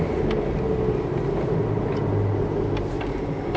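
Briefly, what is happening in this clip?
Car engine and road noise heard from inside the cabin.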